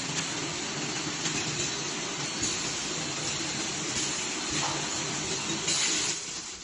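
Automatic valve bag filling packing machine running: a steady mechanical hum with a rushing noise. A short louder hiss comes near the end, and then the noise falls off sharply.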